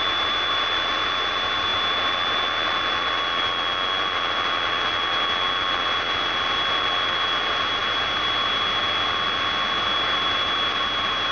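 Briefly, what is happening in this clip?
Single-engine propeller airplane's engine and propeller running steadily at climb power, heard from the cockpit, with a steady high-pitched whine over the noise.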